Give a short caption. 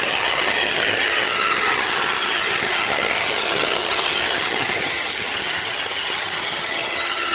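Battery-powered O-gauge toy steam locomotive running on plastic-roadbed track, its motor and gear drive whirring steadily.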